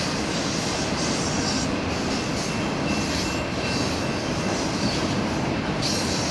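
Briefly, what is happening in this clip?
Freight train rolling past, steel wheels on rail running with a steady rumble and a wavering high-pitched squeal.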